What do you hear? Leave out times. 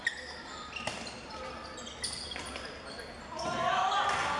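A handball bouncing on a wooden sports-hall floor in a few sharp thuds, with shoe squeaks, all ringing in the large hall.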